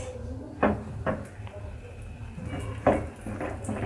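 A few soft knocks and handling sounds as a filled paratha is laid into a nonstick frying pan and pressed down by hand, with no sizzle from the barely warmed oil.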